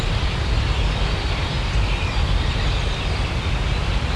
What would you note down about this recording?
im dickicht zwischen gebüschen nahe der anger und bäumen, morgens - kreisender flughimmel - flugachse düsseldorf flughafen, project: :resonanzen - neanderland - soundmap nrw: social ambiences/ listen to the people - in & outdoor nearfield recordings, listen to the people